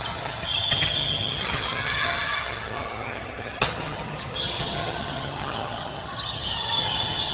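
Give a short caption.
Volleyballs being struck and bouncing on a wooden gym floor, with a few sharp smacks.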